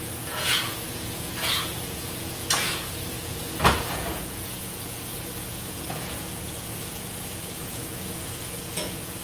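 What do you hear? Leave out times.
Steaks sizzling steadily in a hot skillet with oil and butter.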